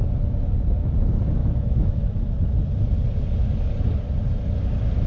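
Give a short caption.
BMW R1250GS boxer-twin engine running steadily while riding, with a low rumble and wind noise over the microphone.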